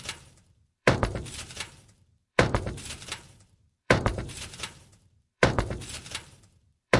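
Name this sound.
sound loop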